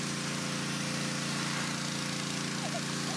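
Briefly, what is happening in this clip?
A small engine running steadily with an even, unchanging hum.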